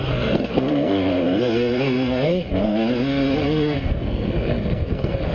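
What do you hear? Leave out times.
Yamaha YZ250 two-stroke dirt bike engine ridden hard, its pitch rising and falling again and again as the throttle is opened and rolled off, with several climbs through the revs.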